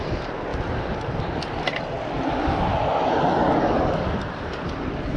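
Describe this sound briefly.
Wind buffeting the microphone of a camera on a moving bicycle, with tyre and road rush underneath.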